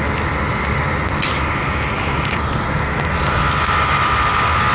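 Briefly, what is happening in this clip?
Steady low rumble of distant road traffic, with a faint steady high tone above it and a few light clicks.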